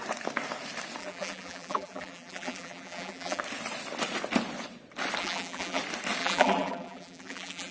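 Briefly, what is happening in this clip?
Plastic courier mailer bag being cut open with scissors.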